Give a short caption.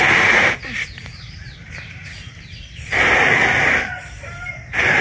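Chickens calling in the background.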